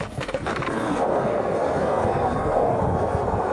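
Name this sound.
skateboard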